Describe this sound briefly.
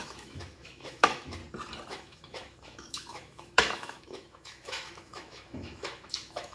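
A person eating a glass-noodle seafood dish up close: wet chewing and slurping, with a spoon and fork clicking against the plate in many short, irregular sounds.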